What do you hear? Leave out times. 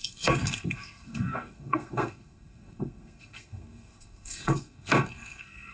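A knife chopping through smoked sturgeon and knocking on a wooden cutting board: about six sharp knocks at uneven intervals.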